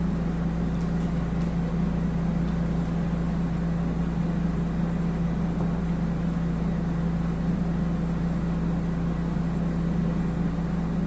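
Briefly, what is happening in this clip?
FoodSaver vacuum sealer's pump motor running with a steady, even hum as it draws the air out before sealing.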